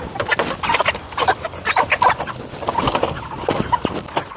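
Chickens clucking in short irregular calls, with scuffling and light knocks as the birds are caught and moved into a new pen.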